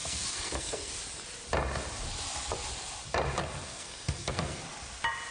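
Minced pork and pickled mustard greens sizzling in a hot pan while being stir-fried, the utensil scraping and knocking against the pan about six times. The knock near the end rings briefly, like metal on metal.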